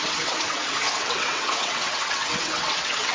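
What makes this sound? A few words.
running water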